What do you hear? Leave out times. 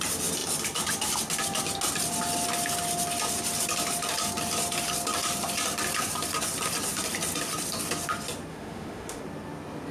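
Wire whisk beating eggs in a stainless steel bowl.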